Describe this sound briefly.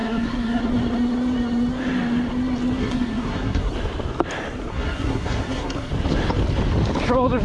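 Bike tyres rolling over a dirt trail, with wind buffeting the helmet-camera microphone.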